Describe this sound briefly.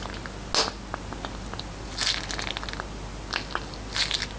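Plastic piping bag crinkling and crackling as it is squeezed to push out glossy slime.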